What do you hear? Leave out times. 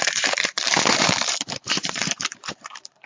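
Foil wrapper of a jumbo baseball card pack crinkling and tearing open.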